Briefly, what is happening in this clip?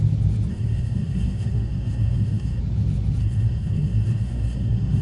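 A stiff-bristled brush scrubbing a circuit board wet with 99% isopropyl alcohol to wash off flux residue, heard as faint quick scratchy strokes over a steady low hum.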